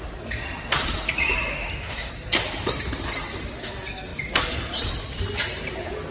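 Badminton rackets striking a shuttlecock in a rally: four sharp cracks about a second or two apart, echoing in a large hall.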